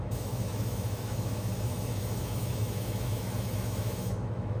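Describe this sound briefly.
Air spray gun hissing as paint is sprayed.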